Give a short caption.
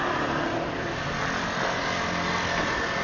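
City street traffic.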